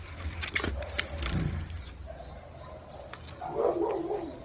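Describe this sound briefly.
Hands pressing potting soil and handling the leaves and stems of a potted Monstera adansonii. It is mostly quiet rustling.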